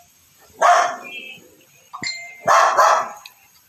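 A dog barking: two loud barks, the first about a second in and the second about three seconds in.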